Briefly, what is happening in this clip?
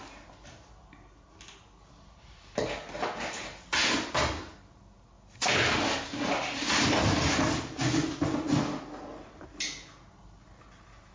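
Cardboard box rustling, scraping and knocking as a cat rolls about inside it and pushes its paws against the top and sides, in irregular bursts.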